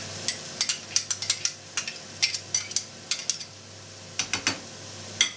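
Grated beet and carrot frying quietly in a pan. Over it comes a run of sharp clicks and crackles as a spoon scrapes tomato paste out of a glass jar into the pan. The clicks come thick for about four seconds, then only a few near the end.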